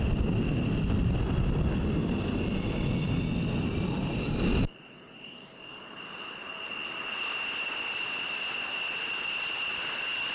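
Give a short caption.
Fighter jet engines running at taxi power, a steady loud rush of jet noise.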